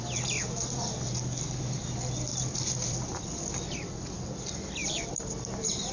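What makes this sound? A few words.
birds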